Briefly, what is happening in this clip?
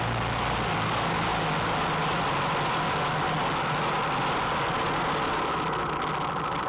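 Trail motorcycle engines running on a rough dirt lane, the engine note shifting with the throttle.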